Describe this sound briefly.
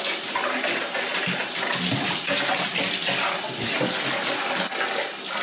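Great Dane puppy moving about in an empty bathtub, its paws and claws scraping and clicking on the tub with sniffing at the drain.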